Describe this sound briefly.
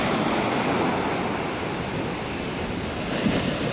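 Pacific Ocean surf breaking and washing up a sandy beach, a steady rush of water that swells as each wave comes in.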